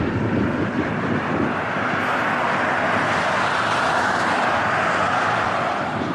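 De Havilland Canada Dash 8 turboprop airliner flying low overhead with its gear down: a steady rush of engine and propeller noise that swells to a peak about three and a half to four and a half seconds in, then fades as it moves away.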